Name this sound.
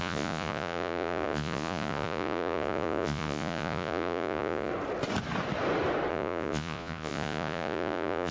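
firework battery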